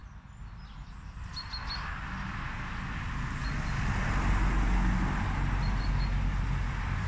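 Road traffic passing, a rushing noise with a low rumble that builds from about one and a half seconds in and is loudest around the middle, with a few faint bird chirps over it.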